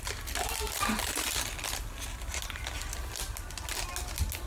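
Thin clear plastic packaging crinkling in the hands as it is worked open: irregular crackles, busiest in the first two seconds, then sparser.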